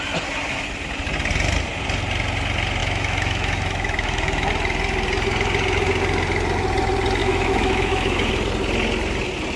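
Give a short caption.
Farm tractor diesel engine idling steadily.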